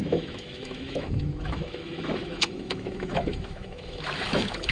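Water slapping against the hull of a small drifting boat, with wind on the microphone and light clicks and rattles from a fishing reel as a fish is cranked up.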